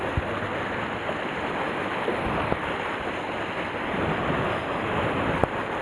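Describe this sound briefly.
Sea surf washing against a rocky shore: a steady wash of water noise with wind buffeting the microphone, and a few scattered short clicks.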